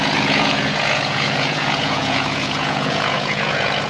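Piston-engined propeller aircraft running with a steady drone that holds its pitch, easing off a little after about three seconds.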